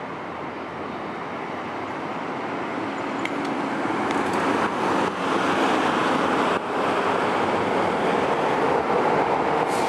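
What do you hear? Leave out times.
JR commuter train running across an elevated railway viaduct.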